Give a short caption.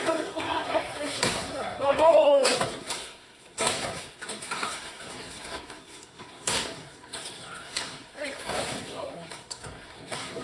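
Steel plate armour clanking and knocking as two armoured fighters grapple and strike each other, with many sharp impacts scattered through, amid shouting voices.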